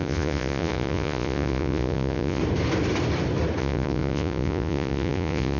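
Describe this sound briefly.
Passenger train running over a steel girder bridge, heard from inside the coach by the window: a steady, loud rumble with wheels clacking over the rails.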